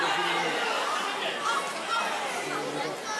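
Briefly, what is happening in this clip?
Crowd chatter: many voices talking over one another in a large hall.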